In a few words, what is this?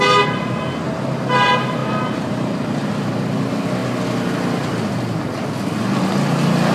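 ATV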